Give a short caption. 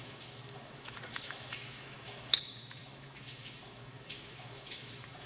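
Hands handling an RC truck's plastic chassis and pulling out its 2S lipo battery.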